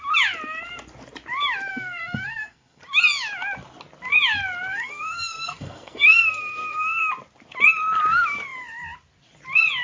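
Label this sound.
puppy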